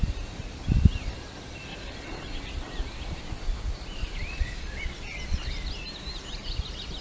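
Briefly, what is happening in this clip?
Small birds singing: many short, high, quick trills and chirps overlapping throughout.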